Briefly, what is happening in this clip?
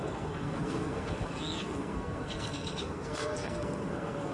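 Outdoor ambience.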